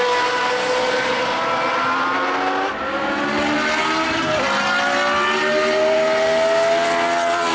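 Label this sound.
racing car engine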